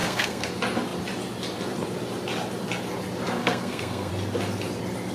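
Ragdoll kittens scampering and playing on a tile floor and rug: scattered light, irregular clicks and taps of paws and claws, over a faint steady hum.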